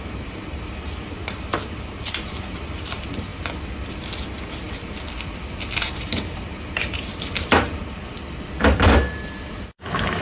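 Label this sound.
boiling pot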